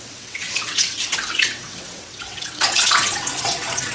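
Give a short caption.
Pearl millet grains poured into a stainless steel bowl with a loud hiss.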